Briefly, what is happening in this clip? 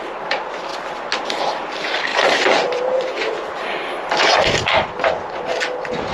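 Plastic clicks and rubbing as the recoil starter housing of a Stihl MS 462 C chainsaw and its new starter rope are handled.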